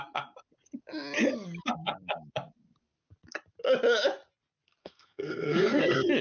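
A man laughing hard into a close microphone in several loud bursts with short pauses between them.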